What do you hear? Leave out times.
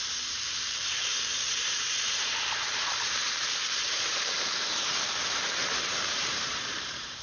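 Red-hot copper cube hissing and sizzling against a block of ice as the melting ice flashes to steam.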